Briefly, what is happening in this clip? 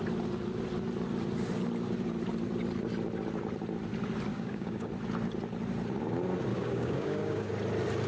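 Small open boat's outboard motor running under way.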